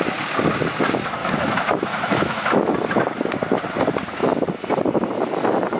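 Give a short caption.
Diesel engine of heavy earthmoving equipment running at a sand site.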